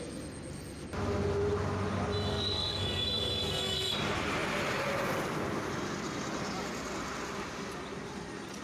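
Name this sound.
vehicle horn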